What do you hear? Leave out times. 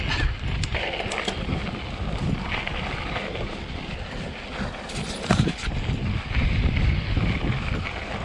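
Mountain bike being ridden over a gravel path: tyres rolling and crunching on the gravel, with occasional sharp clicks and knocks from the bike and a steady rumble of wind on the microphone.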